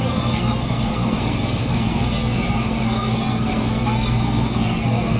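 Phone recording of a public big-screen screening: a steady, noisy roar with a constant low hum, the screen's sound and the crowd blurred together.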